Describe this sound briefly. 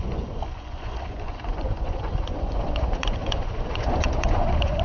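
Wind buffeting an action camera's microphone on a mountain bike rolling over a dirt trail, with tyre rumble and scattered sharp clicks and rattles from the bike over rough ground.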